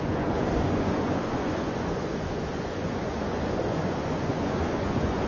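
Rolling thunder from a thunderstorm: one long rumble that swells right at the start, stays up for several seconds and dies down near the end.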